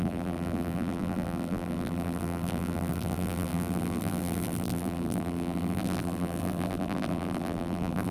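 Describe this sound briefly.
JCB 3DX backhoe loader's diesel engine running steadily under load while the backhoe digs sand.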